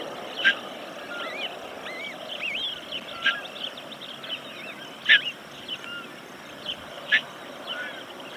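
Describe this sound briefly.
Osprey chicks peeping in many short, thin, high chirps while the adult feeds them.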